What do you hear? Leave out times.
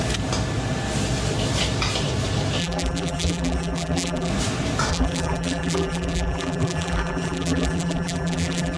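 Stir-frying in a wok over a high gas flame: a steady rushing noise from the wok burner and extraction hood, with frequent sharp metal clanks and scrapes of the ladle against the wok.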